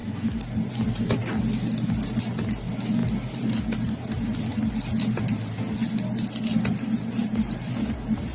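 Knitting needles clicking and scraping as stitches are worked, with quick, irregular ticks and the rustle of yarn and fingers, over a low steady hum.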